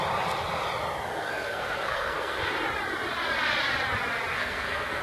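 Radio-controlled Ultraflash model jet receding into the distance, its engine sound fading steadily with a brief swell about three and a half seconds in.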